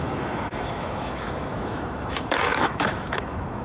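Skateboard wheels rolling steadily over smooth pavement, then two sharp clacks of the board about two and a half and three seconds in, the loudest sounds.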